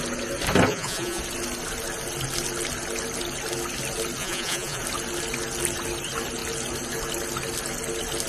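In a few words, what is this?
water tap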